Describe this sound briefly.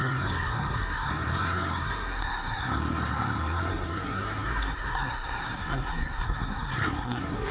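BMW GS motorcycle engine running under way, its revs rising and falling repeatedly with throttle and gear changes, with wind rushing over the microphone.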